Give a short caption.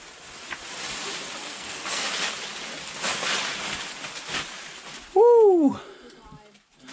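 Scraping and shuffling of people crawling through a tight shale cave passage, with boots, knees and clothing rubbing and knocking on loose rock.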